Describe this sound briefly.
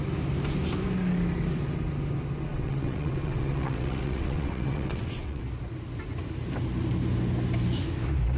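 Medium delivery truck's diesel engine running, heard from inside the cab. Its pitch rises and falls a few times as the engine speed changes, and there are a few sharp clicks.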